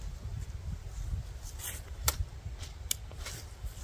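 Low wind rumble on the microphone, with a few sharp snaps as rhubarb leaves are cut from their stalks.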